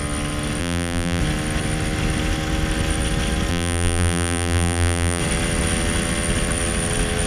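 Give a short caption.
1966 Lambretta SX 225 two-stroke scooter engine running under way.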